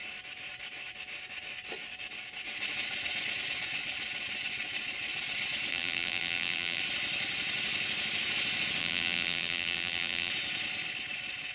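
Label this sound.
model steam engine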